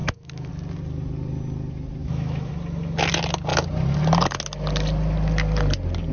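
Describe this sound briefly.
Car tyre rolling slowly over plastic bottles, toys and candy and crushing them.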